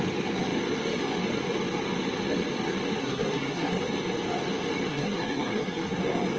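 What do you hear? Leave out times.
Handheld gas-cartridge torch burning steadily, its flame heating a copper refrigerant pipe joint on an air-conditioner compressor.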